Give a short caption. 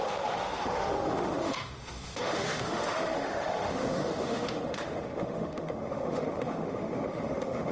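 Skateboard wheels rolling over concrete pavement.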